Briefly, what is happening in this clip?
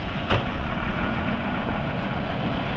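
Vehicle engine running at low speed, a steady low rumble, with a few short clicks.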